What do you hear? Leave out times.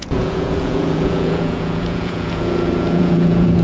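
A few sharp clicks as a lure and line are handled.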